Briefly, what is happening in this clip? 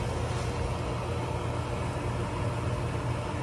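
Electric motor-driven equipment running: a steady low mains hum under an even hiss.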